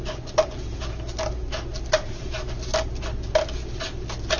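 Scissors snipping small bits off the end of a cardboard paper towel tube, short crisp snips about two a second. The tube is being cut shorter to raise its pitch as a boomwhacker.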